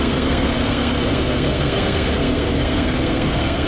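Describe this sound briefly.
KTM EXC 450's single-cylinder four-stroke engine running as the bike rides along, its pitch slowly rising and falling with the throttle through the bends, over a steady rush of noise.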